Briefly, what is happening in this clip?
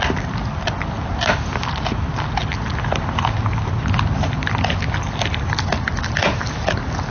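A dog crunching a raw beef rib bone with its back teeth: sharp, irregular cracks of bone, a few much louder than the rest, with quieter chewing between them.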